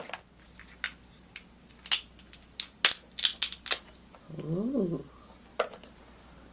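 King crab shell being cracked and cut open: a string of sharp, separate cracks and clicks, unevenly spaced. A short hummed "mm" rises and falls about four seconds in.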